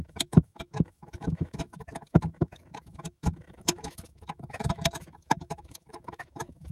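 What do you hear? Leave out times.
Clicks, knocks and light clinks of hands working a chrome bidet T-valve and braided supply-line fitting under a toilet tank.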